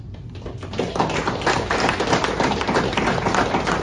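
A small audience clapping at the end of a performance, starting faintly and swelling about a second in to steady applause.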